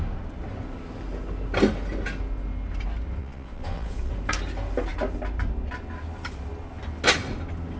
neoscenes: dumping a load of stuff